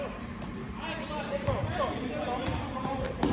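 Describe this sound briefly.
A basketball bouncing on a hardwood gym floor in repeated thumps during a pickup game, with players' voices around it.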